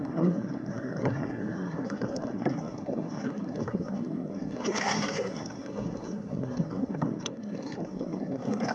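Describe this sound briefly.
Small waves lapping and sloshing against a plastic sit-on-top kayak.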